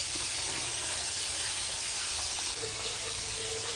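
Water from hoses running steadily into aquariums as they are topped off, an even, faint rushing hiss.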